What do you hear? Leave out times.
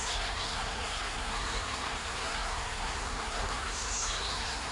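Steady heavy rain, an even hiss of falling water.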